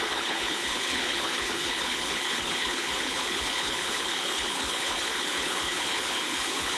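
Ninja Professional personal blender running, blending milk, ice cream and soaked dates and almonds into a milkshake: a loud, steady motor whir with a steady high whine.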